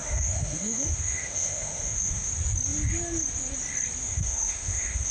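Insects chirring steadily in a high, pulsing band, over an irregular low rumble that buffets the microphone.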